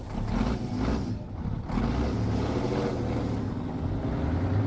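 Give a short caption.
Off-road trial truck's engine revving up and down in several slow sweeps under load as the truck crawls through a steep ditch.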